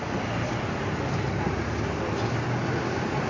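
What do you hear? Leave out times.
Steady road traffic noise with indistinct voices, and over it the faint knocks and scrapes of a pestle crushing chillies in a small earthenware mortar.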